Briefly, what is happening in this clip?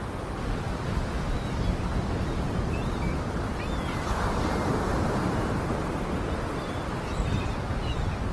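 Surf.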